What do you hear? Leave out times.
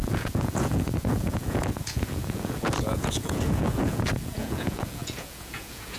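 Clip-on lapel microphone being handled and rubbed against a shirt.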